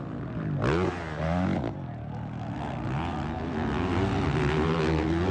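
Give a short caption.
Several motocross bike engines revving hard, their pitch climbing and dropping again and again as the bikes race by.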